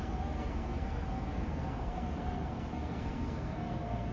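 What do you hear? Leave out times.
Running sound of a Hanshin 8000 series electric train: a steady rumble of wheels and traction gear.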